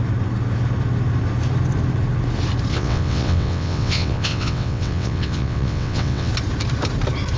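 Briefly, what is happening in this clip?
Car engine idling with a steady low hum, under scattered clinks and knocks from a pair of metal crutches being manoeuvred into the car.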